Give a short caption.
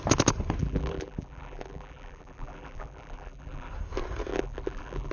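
Paintball marker firing fast strings of shots.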